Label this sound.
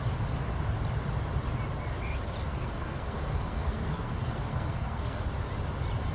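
insects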